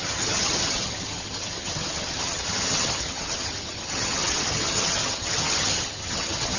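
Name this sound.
hiss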